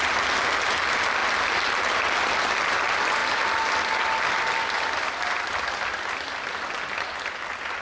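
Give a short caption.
Audience applauding.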